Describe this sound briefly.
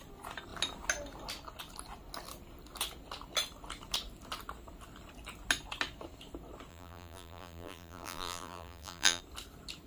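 Close-miked eating sounds: chewing, with many short sharp mouth clicks and smacks.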